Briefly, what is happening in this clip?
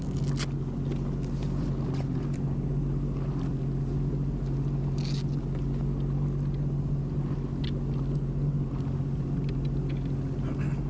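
Sea-Doo Fish Pro personal watercraft engine running steadily at low trolling speed, a constant low hum.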